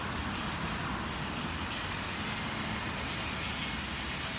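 Steady low outdoor rumble with no distinct events, heaviest in the low end.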